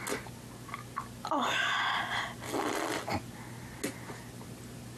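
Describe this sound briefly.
Mouth sounds from a person sucking on an ice cube: sharp wet clicks and smacks of the lips and tongue, and three short hissing huffs of breath blown out through the mouth.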